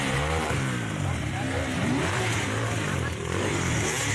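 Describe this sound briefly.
Trail motorcycle engines running and revving while a dirt bike is pushed through mud, with voices over them.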